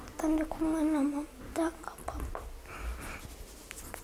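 A child whimpering while crying: short, wavering moans in the voice during the first two seconds, then quieter breathing sounds.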